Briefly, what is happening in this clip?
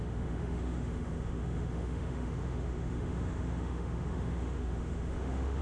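Paramotor engine and propeller running steadily.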